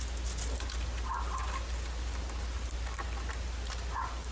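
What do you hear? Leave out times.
Mice nibbling and rustling in dry straw: scattered sharp ticks and crackles, over a steady low electrical hum.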